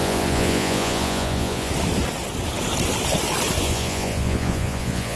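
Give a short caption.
Ocean waves washing onto the beach, with wind buffeting the microphone.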